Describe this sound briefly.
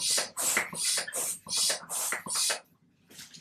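Hand-operated vacuum pump drawing air out of a full body vacuum splint.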